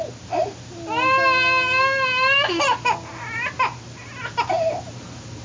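A toddler crying in anger: a few short cries, one long wail about a second in, then broken sobbing cries that die away about four seconds in.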